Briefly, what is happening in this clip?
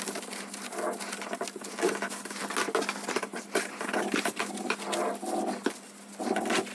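Hands handling sequined, beaded tulle and fabric on a wooden embroidery hoop: soft rustling and crinkling with scattered light taps and clicks, over a faint steady hum.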